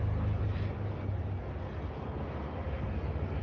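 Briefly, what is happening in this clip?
Two CH-53E Super Stallion three-engine heavy-lift helicopters flying past, a steady low rotor thrum under a wide wash of engine noise.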